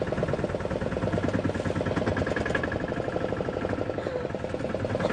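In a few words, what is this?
outboard motor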